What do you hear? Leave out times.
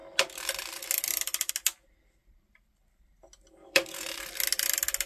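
Erlbacher Gearhart Speedster circular sock knitting machine being hand-cranked a row at a time while increasing stitches for the toe, its needles clicking rapidly through the cams.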